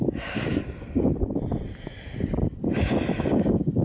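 Wind gusting over the camera's microphone, rising and falling unevenly in rushing swells.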